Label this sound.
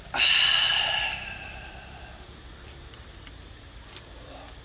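man's voice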